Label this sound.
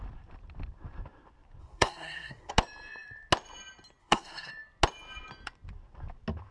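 pistol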